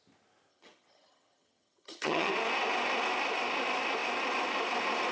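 Wisconsin THD four-cylinder engine being cranked over by its starter for about four seconds, loud and even, without firing. It cuts off after the failed start attempt.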